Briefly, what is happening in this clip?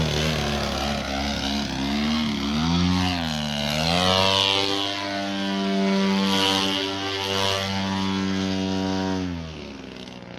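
Piston engine of a radio-control 3D aerobatic model plane, its pitch rising and falling with constant throttle changes through low hovering manoeuvres.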